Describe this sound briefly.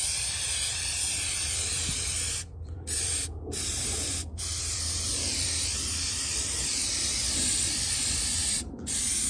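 Aerosol can of spray-on rubber coating spraying in long steady hisses, with several short breaks.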